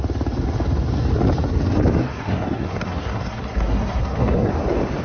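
Military helicopter flying low overhead, its rotor beating in a rapid, steady chop.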